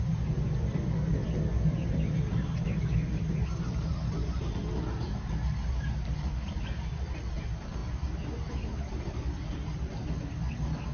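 A steady, unbroken high-pitched insect chorus, typical of crickets, over a constant low rumble.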